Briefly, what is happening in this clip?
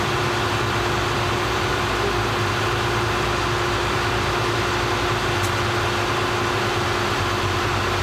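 Diesel engines of heavy sugar beet loading machinery running steadily.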